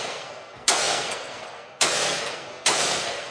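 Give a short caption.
A long string of single gunshots, each with a ringing echo tail.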